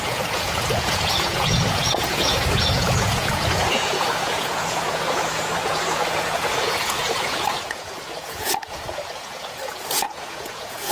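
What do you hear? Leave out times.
Shallow stream water trickling, with a few scattered knife cuts on a wooden board.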